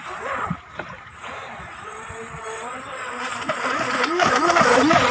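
Brushless motor of a Volantex Atomic tunnel-hull RC speedboat whining across the water, its pitch wavering with the throttle. It is quieter early on and grows louder through the second half.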